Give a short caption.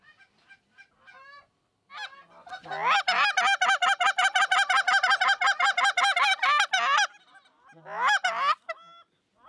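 Canada goose calling on a hand-held goose call, close by.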